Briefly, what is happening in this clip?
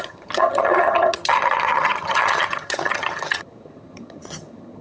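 Hard plastic food storage containers knocked, slid and set down, with lid clicks.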